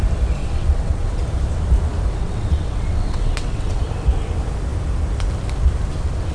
Panovec, Nova Gorica, Slovenija - Tih dan po dežju ob trim stezi v Panovcu
Surprisingly quiet take, some water drops close to the end, birds chirping.
Recorded with H5n + AKG C568 B